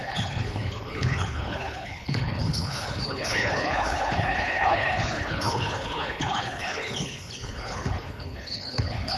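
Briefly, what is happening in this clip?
A basketball bouncing on a hardwood gym floor during play, irregular dribbles and thuds, with indistinct voices echoing in the large gym.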